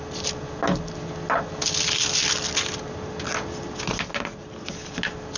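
Handling noises on a work table: several sharp knocks as objects are set down, and a crinkling rustle of wax paper sheets for about a second midway. Near the end a hardback book is set down and opened.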